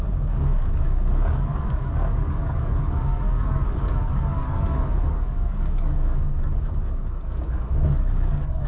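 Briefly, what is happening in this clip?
1952 Willys Wagon driving: a steady low engine and road rumble.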